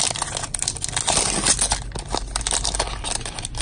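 Foil trading-card pack being torn open and crinkled by hand: a quick run of sharp crackles and rips, densest in the first two seconds and thinning after.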